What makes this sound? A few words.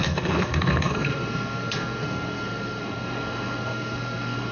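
spring winder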